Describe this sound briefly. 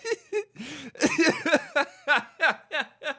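A man chuckling and giggling in a quick run of short laughs.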